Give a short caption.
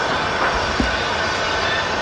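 BR Standard Class 7 4-6-2 steam locomotive No. 70000 Britannia pulling away with a train, a steady hiss of steam escaping at the cylinders.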